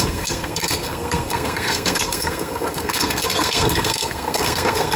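Crabs being turned over in a pot of curry with a spoon: hard crab shells and the spoon clicking and knocking against each other and the pot at an irregular pace.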